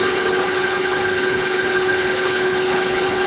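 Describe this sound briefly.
CNC knife-cutting plotter working through 12 mm foam PVC board, its cutting head and motors giving a steady, unbroken mechanical whine of several fixed tones over a hiss.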